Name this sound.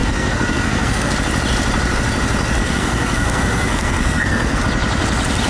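small motor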